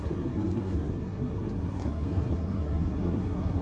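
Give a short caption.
Scania OmniCity single-deck bus heard from inside the passenger cabin while under way: steady low engine and drivetrain hum with several held tones, and a few short sharp rattles or knocks from the cabin fittings.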